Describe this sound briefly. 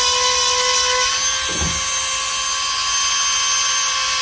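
Small handheld rotary grinder (Dremel-style) whining steadily as it sharpens chainsaw chain teeth.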